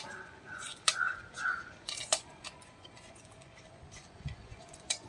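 Fresh green chillies snapped and crushed by hand into an unglazed clay pot: a few sharp, crisp snaps spread through an otherwise quiet stretch.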